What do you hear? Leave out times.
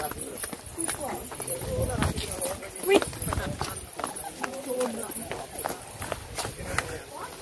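Footsteps going down stone steps, a string of short sharp footfalls, with people talking nearby.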